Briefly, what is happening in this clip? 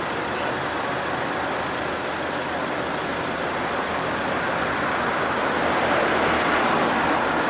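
Street traffic noise with a passing road vehicle.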